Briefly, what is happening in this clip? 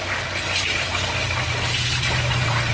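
Kitchen faucet running into a stainless steel bowl of rice as the rice is rinsed by hand.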